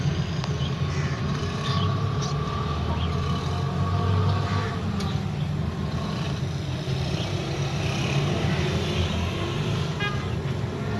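Steady low rumble of background road traffic, with a faint held horn-like tone in the first half.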